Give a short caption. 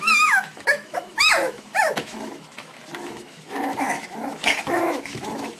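Puppies play-fighting: many short growls and yips.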